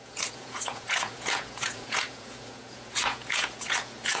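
A deck of tarot cards being shuffled by hand: a quick irregular series of crisp card snaps, about three a second.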